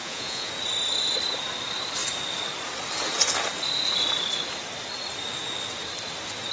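Insects chirping in a field: short, high, steady trills that start and stop over and over above a faint outdoor hiss, with a brief faint rustle about three and a half seconds in.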